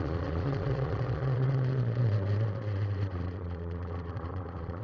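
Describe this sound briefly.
Motorcycle engine running steadily at road speed, heard from on board.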